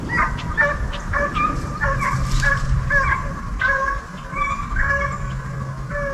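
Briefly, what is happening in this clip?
Deer hounds baying in the distance while running a trail.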